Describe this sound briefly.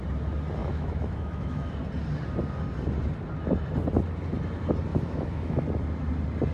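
Heavy diesel earth-moving machines running at work, a wheel loader and a Cat excavator, with a steady low engine drone throughout.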